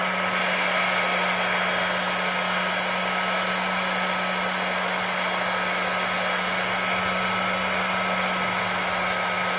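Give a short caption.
Bosch GHG 660 LCD heat gun blowing steadily with a constant hum, shrinking heat-shrink tubing over a cable joint.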